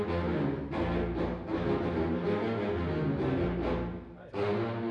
Im Konzert Saal der Zeche Carl. Der Klang des Basssaxophon Quartetts Deep Schrott bei einem Auftritt mit Applaus.
Inseide the concert hall of the venue Zeche Carl. The sound of the bass saxophone quartet Deep Schrott and applause.
Projekt - Stadtklang//: Hörorte - topographic field recordings and social ambiences
Essen, Germany, 10 May 2014